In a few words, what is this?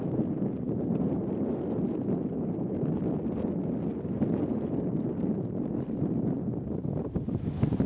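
wind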